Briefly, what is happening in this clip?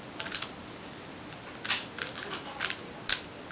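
Plastic 3x3 Rubik's cube being turned by hand, its layers clicking in short, irregular clusters of turns.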